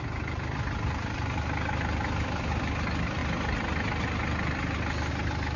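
Toyota Land Cruiser Prado's diesel engine with a mechanical injection pump idling steadily with a low, even rumble.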